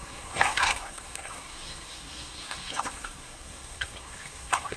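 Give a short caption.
Paddle strokes beside a small wooden boat: irregular splashes and trickling drips of water. Two sharp knocks.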